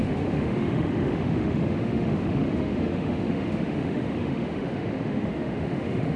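Ocean surf on the beach, a steady even rush.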